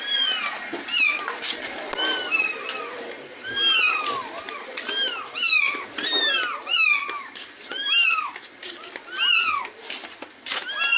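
A kitten mewing over and over: short, high mews that rise and fall, about one or two a second, with a few clicks and one sharp knock in between.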